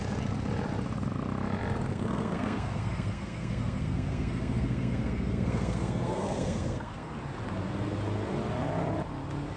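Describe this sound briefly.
Cars driving off one after another, engines revving as each pulls away. Among them are two turbocharged flat-four Subaru Imprezas and a Toyota Celica.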